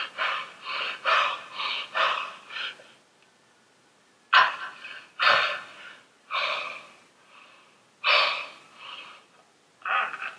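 A person's heavy, panting breaths: a quick run of about six breaths, a pause of about a second and a half, then single breaths a second or two apart.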